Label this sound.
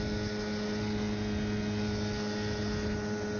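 outboard motor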